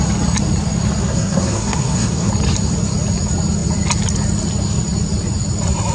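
A steady, high-pitched insect drone holds one unchanging tone throughout, over a low steady rumble. Scattered faint clicks and ticks come through, and a brief faint wavering call sounds about five and a half seconds in.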